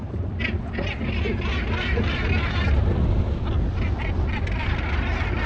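A flock of seabirds calling over the sea, many short calls overlapping from about half a second in, over a steady low rumble of boat and wind.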